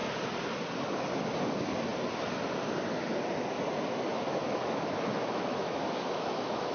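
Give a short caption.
Ocean surf breaking and washing up a sandy beach: a steady, even rush of waves.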